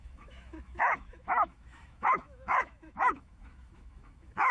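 Belgian Malinois barking six times in short, loud barks, excited during play.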